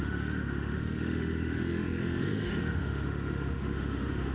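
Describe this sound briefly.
Triumph Speed Triple's three-cylinder engine running steadily.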